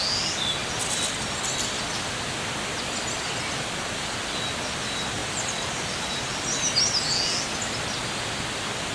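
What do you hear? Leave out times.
Steady rushing of a mountain stream.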